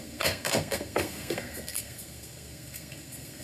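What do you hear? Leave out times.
Pen writing on a paper worksheet laid on a wooden table.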